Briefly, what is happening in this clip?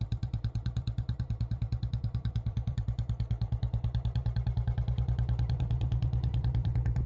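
Royal Enfield Bullet 350 BS6's air-cooled single-cylinder engine idling with a steady, even thump from its exhaust.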